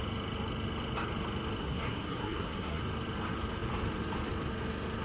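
Straw baling machinery running with a steady hum, with a few short knocks, the loudest near the end.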